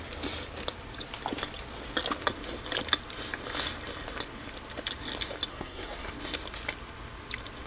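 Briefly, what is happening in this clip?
Close-miked eating of pizza: biting and chewing with irregular small clicks and crackles from the mouth and food.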